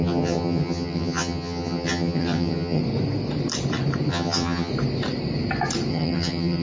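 Eating sounds: a mouthful of mutton biryani being chewed and rice being worked on the plate by hand, with scattered small clicks and taps over a steady low hum.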